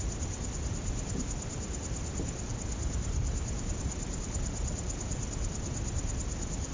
Lokovec, Čepovan, Slovenija - two deers